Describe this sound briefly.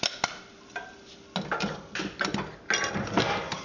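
Popcorn kernels popping in a covered saucepan on a gas burner: sharp single pops scattered all through.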